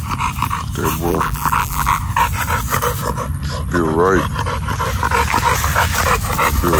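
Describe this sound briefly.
XL bully dog panting hard, over a steady low rumble.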